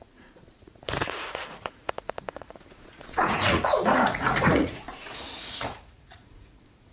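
Two dogs play-fighting over a toy, growling and snarling at each other. A quick run of about ten clicks comes around one and a half seconds in, and the loudest snarling comes from about three to five and a half seconds in.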